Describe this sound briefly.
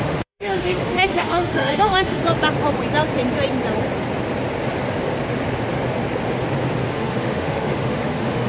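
Shallow rocky stream rushing steadily over stones, a continuous wash of water.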